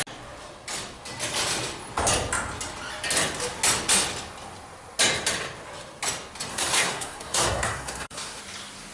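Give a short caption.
Newcomen atmospheric steam engine working: irregular heavy clanks and knocks from its moving parts, with bursts of hiss between them.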